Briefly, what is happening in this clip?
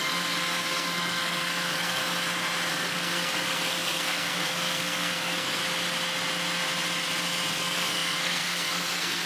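Laser hair-removal machine with its skin-cooling unit running: a steady, loud whir with a constant high whine over it.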